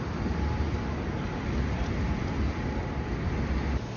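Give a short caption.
City street ambience: a steady rumble of traffic and general street noise.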